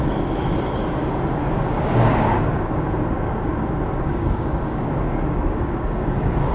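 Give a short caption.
Car cabin noise while driving at about 58 km/h: a steady low rumble of tyres and engine.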